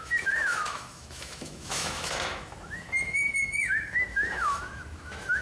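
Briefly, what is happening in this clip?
A pet parrot whistling a string of short falling whistles, with a couple of quick runs of high chirps, over scattered light knocks and rustles.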